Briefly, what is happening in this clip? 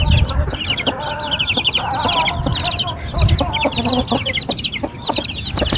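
Chickens clucking, with sparrows chirping rapidly and continuously over them.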